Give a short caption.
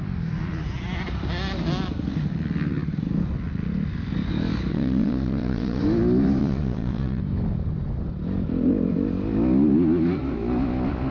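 Motocross dirt bike engine, heard close from the bike's own camera, revving up and falling back again and again as the rider accelerates, shifts and backs off around a dirt track.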